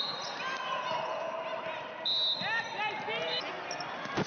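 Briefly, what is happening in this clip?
Basketball game sound in a large gym: the ball bouncing on the hardwood, with spectators' and players' voices overlapping.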